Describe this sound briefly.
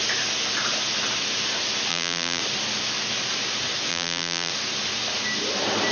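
Food sizzling in a frying pan on the stove: a steady hiss with a few brief pops or clicks.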